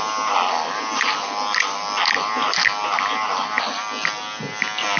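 Small personal electric hair trimmer buzzing as it clips a Labrador's coat, its pitch wavering as the blades work through the fur. Several sharp clicks sound over the buzz.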